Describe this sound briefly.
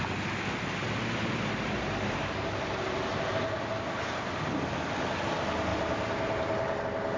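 A large vehicle driving, its engine running under a steady roar of road noise.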